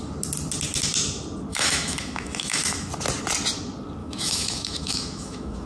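Clear plastic protective film being peeled off an Apple Pencil (2nd generation): a run of sharp crinkling, crackling snaps for about five seconds, the loudest one about one and a half seconds in.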